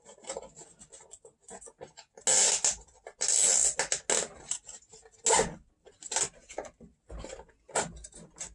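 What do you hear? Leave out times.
Nylon zip ties being pulled tight, several short ratcheting zips.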